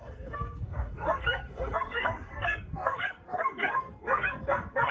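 Several dogs barking and yipping at play, overlapping calls almost nonstop at about three a second. Wind rumbles on the microphone underneath, most in the first two seconds.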